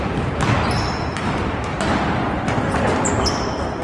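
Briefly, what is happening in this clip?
Basketball game on an indoor court.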